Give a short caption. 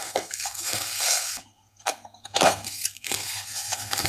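Plastic wrap and a cardboard box being handled, crinkled and torn open by hand while a backdrop stand is unpacked.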